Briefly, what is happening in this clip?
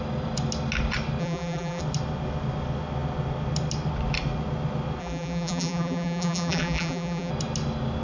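Scattered clicks of a computer mouse and keyboard, many in quick pairs, over a low steady hum.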